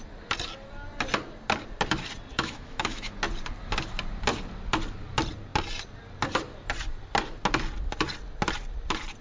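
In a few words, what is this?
spatula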